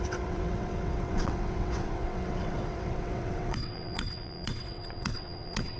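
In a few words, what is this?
hammer and chisel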